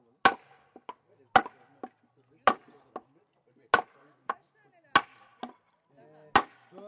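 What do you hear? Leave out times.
Hammer blows on a wooden block set on top of the keystone earthbag of an arch, driving the keystone bag down into place.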